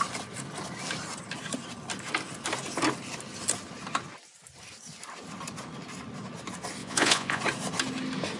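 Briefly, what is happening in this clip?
Foam sound-insulation pad being pushed and slid by hand into place against the engine-bay panels: soft rustling and scraping with scattered light knocks and clicks.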